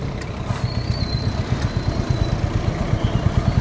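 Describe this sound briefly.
Royal Enfield single-cylinder motorcycle engine running at low speed with a steady, rapid thumping beat.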